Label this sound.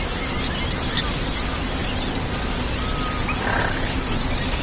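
animal calls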